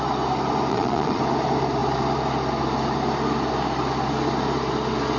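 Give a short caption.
Diesel engine of a crawler-track paddy tiller running steadily under load as it tills a flooded rice field.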